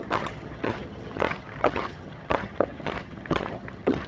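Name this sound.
footsteps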